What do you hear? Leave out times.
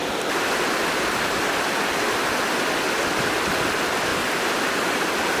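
Steady rushing of a mountain stream flowing over rocks.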